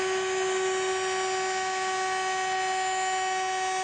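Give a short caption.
CNC spindle with a 10 mm insert face mill spinning up.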